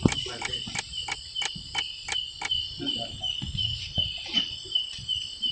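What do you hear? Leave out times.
Night forest insects and frogs calling.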